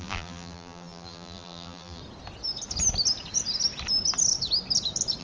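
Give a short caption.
Dunnock singing.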